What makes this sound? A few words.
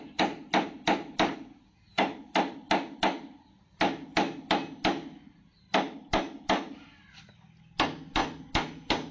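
hammer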